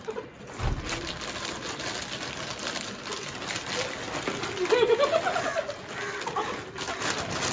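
Foil chip packets crinkling and being torn open while potato chips are crunched, with a brief run of low wavering notes a little past halfway.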